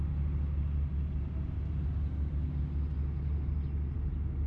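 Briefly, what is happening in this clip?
A steady low engine rumble with a constant deep hum.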